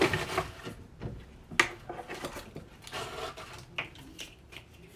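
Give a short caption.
Craft supplies being handled and rummaged through: irregular rustling and small clicks.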